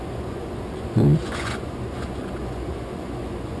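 A man's short murmured hum about a second in, followed by a brief hiss; otherwise only faint room tone.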